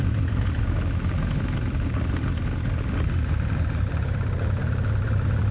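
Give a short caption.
Small wooden boat's motor running steadily with a low, even rumble.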